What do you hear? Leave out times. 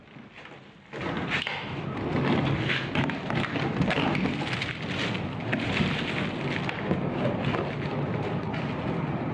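Dense crackling and rustling, with scattered thuds, as the old lining and debris inside a metal coffin are torn and pulled out by hand.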